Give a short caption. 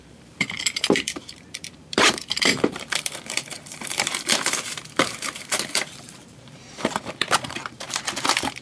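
Shrink-wrap being torn and crinkled off a sealed hobby box of 2023 Panini Spectra football cards.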